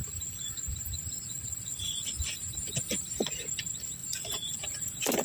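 Knife cutting through a thick Aglaonema cane on a plastic crate: faint small clicks and one sharp crack about four and a half seconds in as the blade goes through. A steady high-pitched insect drone runs underneath.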